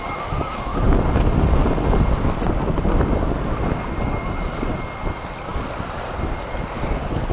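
Heavy wind rumbling on the microphone, over the faint whine of a scale RC rock crawler's electric drive as it climbs over rock, with scattered small clicks from the tyres and chassis on the stone.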